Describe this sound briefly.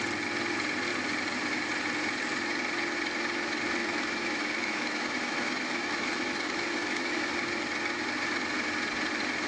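A small milling machine spindle running steadily as a homemade hardened drill-rod gear cutter cuts helical teeth into a 12L14 leaded-steel gear blank, with a steady whine held throughout.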